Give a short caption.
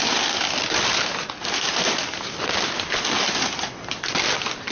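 Crumpled newspaper packing rustling and crinkling as hands dig through it in a cardboard box, in irregular handfuls with several louder crackles.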